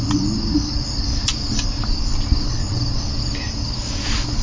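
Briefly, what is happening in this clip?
A steady chorus of insects trilling in fast, even pulses over a low background rumble.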